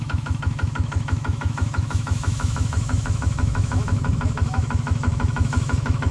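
Single-cylinder diesel engine of a two-wheel walking tractor idling steadily with a rapid, even chugging beat.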